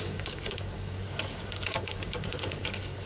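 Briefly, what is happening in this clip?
Light clicks, taps and rubbing of a hand handling a vinyl LP, laying a 12-inch record on top of a larger 16-inch transcription disc on a turntable.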